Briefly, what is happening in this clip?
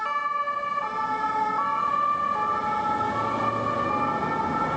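Ambulance two-tone sirens alternating between a high and a low note, heard over city traffic as emergency ambulances drive past.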